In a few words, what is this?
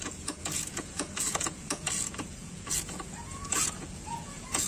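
wrench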